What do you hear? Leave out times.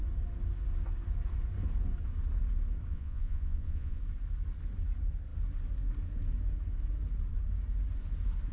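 Inside a car climbing a steep, narrow track of loose stones: a steady low rumble of engine and tyres, with frequent clicks and knocks from stones under the wheels and the body jolting.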